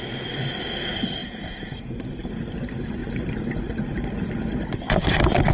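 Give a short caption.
A scuba diver breathing through a regulator underwater.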